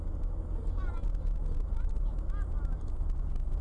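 Steady low rumble of a vehicle's engine and road noise heard from inside the cab while driving, with a few brief high chirps about a second in and again two and a half seconds in.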